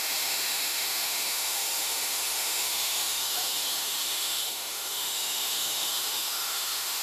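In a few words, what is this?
hiss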